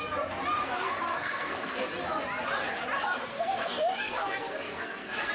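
Young children's voices chattering and calling out at once, high-pitched and overlapping.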